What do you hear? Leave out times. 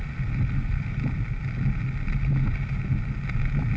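Steady low rumble of a vehicle driving on a rain-soaked road, heard from inside the cabin.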